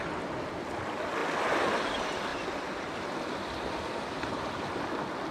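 Sea waves breaking and washing along a rocky shore: a steady rush that swells about one and a half seconds in.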